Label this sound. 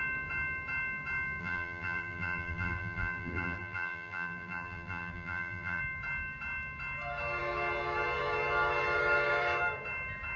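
train horn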